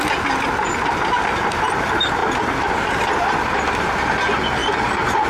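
Caterpillar D6H XL bulldozer crawling over landfill debris: steel tracks clanking and the engine running under a dense, steady crackle of wood, cardboard and scrap being crushed and pushed.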